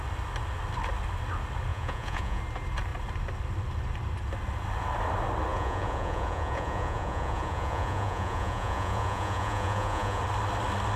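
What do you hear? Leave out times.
Air Tractor 502XP's Pratt & Whitney PT6A turboprop engine and propeller running, heard inside the cockpit as the plane rolls and taxis on a dirt strip: a steady deep rumble.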